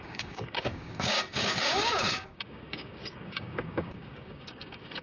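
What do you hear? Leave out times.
Air impact wrench run in short bursts on wheel and suspension fasteners, among metal clanks, knocks and scrapes as parts come off.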